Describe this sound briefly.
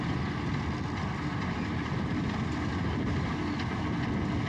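TU2 narrow-gauge diesel locomotive running steadily as it hauls its coaches past on the line.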